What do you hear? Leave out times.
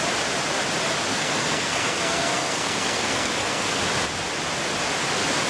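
Waterfall cascading over rocks into a pool, a steady dense rushing of falling water.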